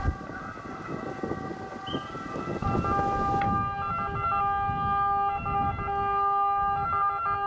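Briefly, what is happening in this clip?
Ambulance sirens sounding continuously, more than one at once, their two-tone high-low notes stepping back and forth.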